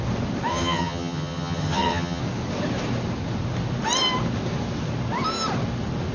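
Newborn kittens mewing while nursing: four short, high-pitched mews that rise and fall, the loudest about four seconds in. Blind and hungry, they are jostling for their mother's milk.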